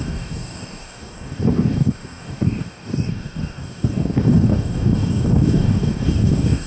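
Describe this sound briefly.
Electric motor and propeller of a small radio-controlled Fw 190A model flying overhead on a tiring battery: a thin high whine that drifts slightly in pitch as it passes.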